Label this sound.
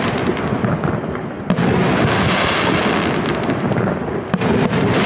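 fireworks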